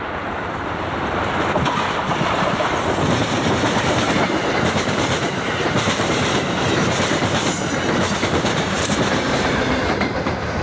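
Amtrak regional train behind an electric locomotive passing at speed: a loud rush of wheels on rail that swells about one and a half seconds in, with fast clickety-clack of the coaches' wheels over the rail joints, easing off slightly near the end as the train goes by.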